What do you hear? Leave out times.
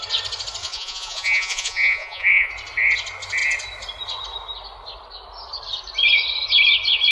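Several birds chirping and singing in quick trills and repeated calls.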